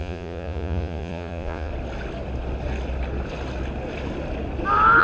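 Steady outdoor wash of wind and pool water noise, with a low rumble throughout. Near the end a short, high-pitched voice calls out.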